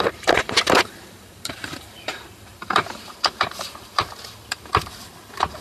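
Irregular sharp clicks and knocks, about eight of them, from a screwdriver and the plastic steering-column shroud as the cover screws are taken out and the shroud is worked loose.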